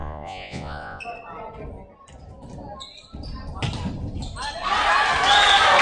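Volleyball rally in a gymnasium: the ball struck with several sharp smacks between scattered shouts, then players and spectators shouting and cheering as the point ends, about five seconds in.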